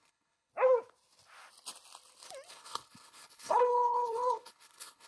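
Hunting dog giving voice while chasing an armadillo: one short bark about half a second in, then a drawn-out bay of nearly a second around three and a half seconds in, and another bay starting at the very end.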